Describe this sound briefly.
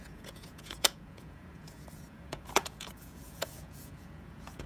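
A few sharp plastic clicks and taps from a Blu-ray disc and steelbook case being handled.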